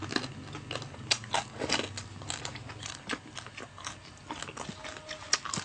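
Close-up biting and chewing of crispy lechon (whole roast pig) skin: a quick, irregular run of sharp crunches.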